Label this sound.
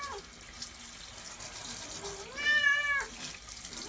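cat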